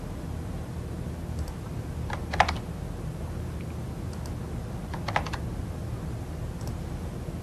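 A few quick keystrokes on a computer keyboard in three short bursts about two and a half seconds apart, over a faint low hum.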